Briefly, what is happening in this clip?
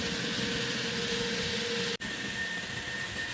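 Large walk-behind concrete floor saw with a big diamond blade running at full speed as it wet-cuts a reinforced concrete slab: a loud, steady machine whine over a rush of noise.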